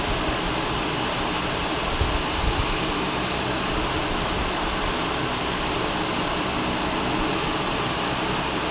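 Steady rushing noise of an electric fan running, with a few small low bumps from the handheld camera being moved about two to three seconds in.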